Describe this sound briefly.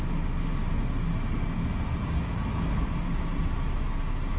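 Diesel train running along the line: a steady low engine drone mixed with wheel-on-rail rumble and occasional faint clicks.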